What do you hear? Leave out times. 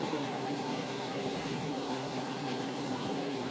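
Inside a JR Hokkaido KiHa 40 diesel railcar under way: a steady diesel drone and the running noise of wheels on rails.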